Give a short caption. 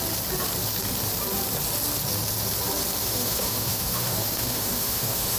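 Bite-sized pork offcuts and garlic cloves sizzling on a flat grill plate: a steady frying hiss with a few faint pops.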